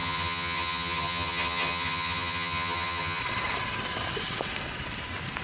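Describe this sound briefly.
Campfire coals hissing and crackling under meat sizzling on skewers, with scattered sharp pops.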